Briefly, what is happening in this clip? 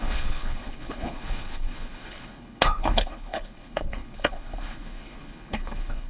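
Hinged metal hot sandwich maker being handled and opened out on a wooden table: a series of sharp clicks and clanks from its pans and handles.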